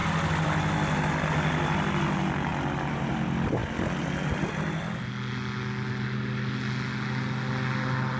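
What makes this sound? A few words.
microlight aircraft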